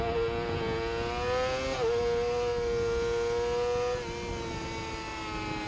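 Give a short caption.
Yamaha YZF-R6's 600 cc inline-four engine at high revs on a race lap, heard close from onboard with wind rush.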